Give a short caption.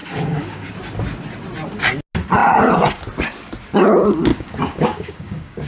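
Bichon Frise dogs barking and growling in short bursts.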